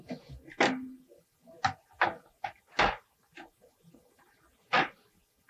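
A series of about six sharp knocks and clacks from hard objects being handled and set down, the loudest about half a second in.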